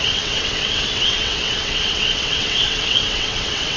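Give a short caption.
Crickets chirping steadily in the background.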